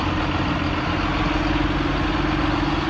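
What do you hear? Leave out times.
John Deere tractor's six-cylinder diesel engine running steadily while working the front loader, with the uneven, croaking note of its failing regenerated injectors over-fuelling since the engine's power was raised.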